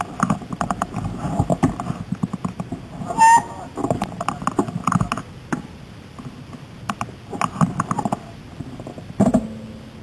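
Irregular light clicking and ticking from bicycles in the group, with one short whistle blast about a third of the way in and a couple of dull knocks near the end.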